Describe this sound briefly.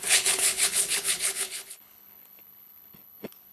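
Sandpaper rubbed by hand along the edges of a plywood vase, rounding them over.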